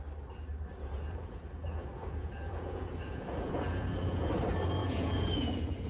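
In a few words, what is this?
train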